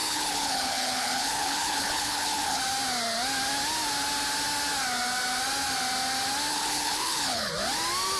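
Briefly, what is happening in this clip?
FPV racing quadcopter's brushless motors and propellers whining in flight, recorded loud and close on the onboard camera.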